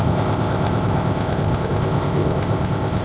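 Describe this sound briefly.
Pulling tractor's turbocharged diesel engine idling steadily and loudly while the tractor sits stopped on the track.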